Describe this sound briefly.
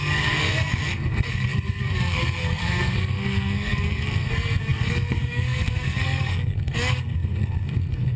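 Folkrace car's engine heard from inside the cabin, revving up and down over and over as it is driven hard, with a heavy low rumble.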